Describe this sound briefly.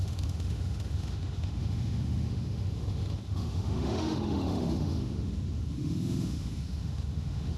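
A column of mostly Harley-Davidson V-twin motorcycles riding slowly past one after another, engines rumbling together.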